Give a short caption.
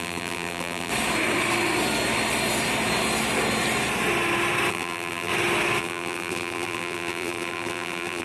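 Steady drone of airfield ground equipment running, such as the cargo loader beside the aircraft, with a constant hum.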